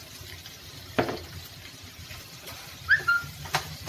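Wooden spatula knocking and scraping against a non-stick frying pan as stirring begins: one knock about a second in, then a short squeak and a few quick knocks near the end.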